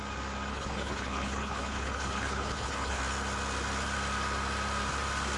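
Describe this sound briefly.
Tractor engine running steadily as the tractor drives forward, a constant low hum.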